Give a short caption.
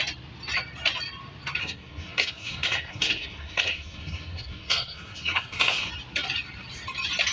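Passenger train coaches rolling past, their steel wheels making a steady run of irregular metallic clicks and clinks over the rail joints and points.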